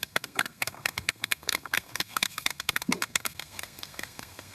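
Pomegranate halves being struck to knock the seeds out, the arils pattering into metal basins: a rapid, irregular stream of small clicks and taps.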